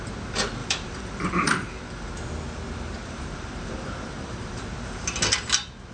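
Metal knocks and clinks from a 2010 Kawasaki Z1000's stock exhaust header pipes being worked loose by hand: a few sharp knocks about half a second in, then another short cluster about five seconds in.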